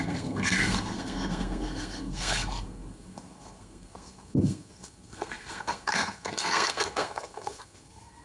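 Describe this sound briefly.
Paperboard product carton being opened by hand and a bottle slid out of it: scattered rustles, scrapes and sharp clicks.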